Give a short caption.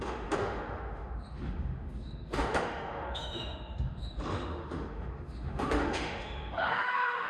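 Squash ball being struck back and forth in a rally: sharp, irregularly spaced smacks of racquet on ball and ball on the court walls, about a dozen in all, each with a short echo in the hall.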